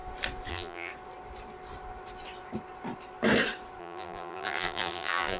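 Plastic bag being cut open with poultry shears and pulled apart by hand: scattered soft crinkles and small clicks, with a louder knock about three seconds in and a quick cluster of rustles near the end. A faint steady hum runs underneath.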